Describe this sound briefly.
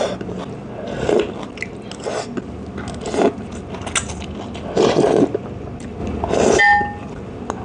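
Close-miked eating of phở.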